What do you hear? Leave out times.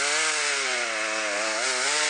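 Husqvarna T540 XP top-handle two-stroke chainsaw cutting into a maple trunk, its engine pitch swinging up and down under load.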